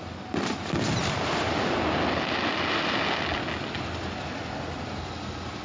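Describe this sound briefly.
Aerial firework shells bursting at a distance.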